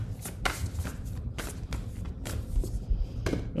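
A deck of oracle cards (The Prophet oracle deck) being shuffled by hand: a string of short, irregular card slaps and flicks.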